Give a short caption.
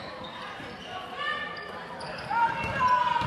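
A basketball bouncing on a hardwood gym floor during play, amid players' and spectators' voices in a reverberant gymnasium.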